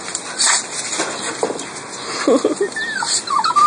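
Small dog whining in high, wavering whimpers during the last second or so, after a short low yelp about two seconds in.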